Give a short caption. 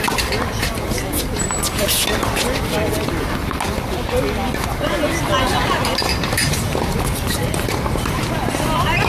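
Tennis balls struck by rackets and bouncing on a hard court.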